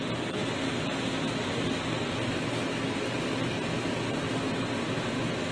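Steady, even hiss of background noise with no distinct sound standing out.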